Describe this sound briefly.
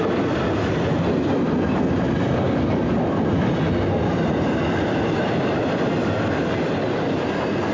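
Double-stack intermodal container cars rolling past close by: the steady, loud rumble and clatter of steel wheels on the rails.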